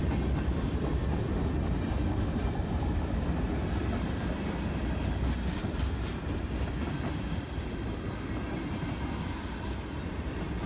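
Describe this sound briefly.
Freight train of tank cars and covered hoppers rolling past close by: a steady rumble of steel wheels on rail, with occasional clacks as the wheels cross rail joints.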